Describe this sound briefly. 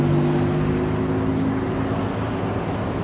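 Road traffic noise.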